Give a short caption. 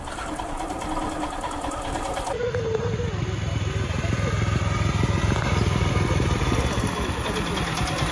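Motorcycle engine running on the move, heard from the bike.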